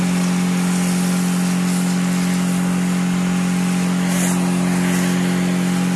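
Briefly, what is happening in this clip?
Kärcher OC 3 portable outdoor cleaner's electric pump running with a steady hum while its trigger gun sprays a jet of water onto stone paving, with a constant hiss of spray.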